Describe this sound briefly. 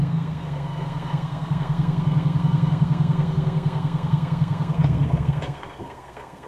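Hyundai Veloster's four-cylinder GDI engine idling with a cone air filter on the intake in place of the stock airbox.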